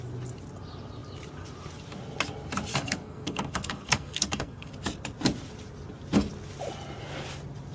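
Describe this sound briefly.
Scattered metallic clicks and knocks from breakers and wires being handled inside an electrical breaker panel, over a steady low hum.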